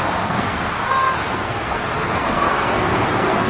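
Steady noise of heavy motorway traffic, with a few faint, brief rising and falling tones over it.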